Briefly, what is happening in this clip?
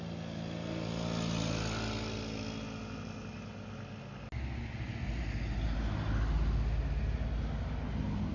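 Sport motorcycles accelerating through a hairpin bend, the engine note rising steadily as the first bike passes.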